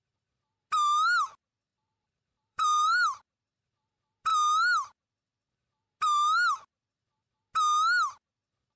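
Male Asian koel calling: a loud, repeated two-part whistled call, held then swooping up and down, about every second and a half, six times. Near the end it breaks into a fast bubbling run of shorter, higher notes.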